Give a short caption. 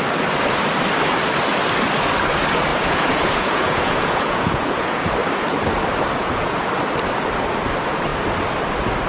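Shallow river rushing steadily over small rapids, a continuous even rush of water.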